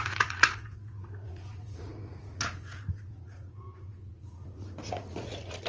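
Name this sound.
plastic packaging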